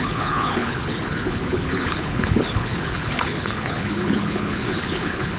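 Small birds chirping over and over with short, high, thin notes, and a few sharp taps about halfway through.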